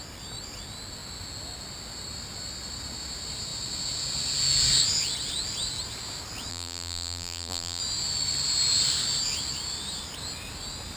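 High-pitched whine of a Propel Cloud Rider toy quadcopter's motors flying at a distance, the pitch swooping up and down as the throttle changes. It grows louder about five seconds in and again near nine seconds as the drone passes nearer.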